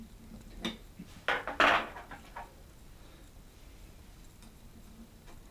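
Hard parts of a small CNC router frame being handled during hand assembly: a light click about half a second in, then a short clatter of knocks just after two seconds, the loudest moment, and a few faint ticks after.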